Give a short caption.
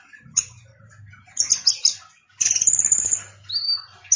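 Male copper-throated sunbird (kolibri ninja) singing steadily.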